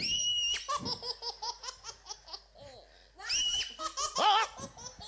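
A man's high-pitched, childlike laughing: a squeal, then a run of quick ha-ha pulses about five a second, a second squeal, and a loud shriek near the end.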